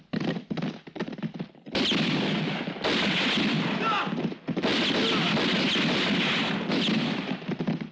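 Film soundtrack of a band of horsemen riding hard: hoofbeats clatter on dry ground, then about five seconds of dense rapid gunfire mixed with men's shouts, briefly broken once, before the hoofbeats return near the end.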